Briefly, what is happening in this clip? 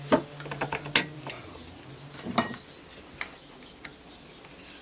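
Scattered light knocks and clicks of a wooden plate being handled, shifted and fitted onto the table of a benchtop drill press, with quiet stretches between.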